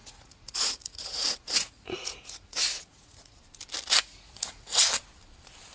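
Sandpaper rubbed by hand over the edges of a new minibike centrifugal clutch's shoe linings, breaking their sharp edges before the clutch is refitted. It comes as about eight faint, short scratchy strokes at irregular intervals.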